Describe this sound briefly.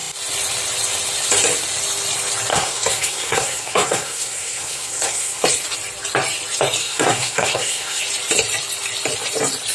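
Chicken pieces and garlic sizzling in a frying pan, with a wooden spatula stirring and knocking against the pan.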